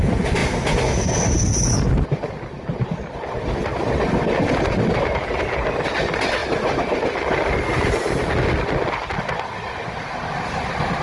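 Another train, the Dehradun Jan Shatabdi, passing close alongside with a loud rumble and a brief high whine, which cuts off suddenly about one and a half seconds in. After it, the wheels of the moving train carrying the listener clatter steadily over the rail joints.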